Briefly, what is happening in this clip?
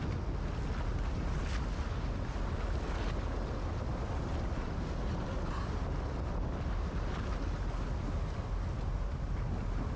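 Wind buffeting the microphone over a boat's low engine rumble and water churning along the hull.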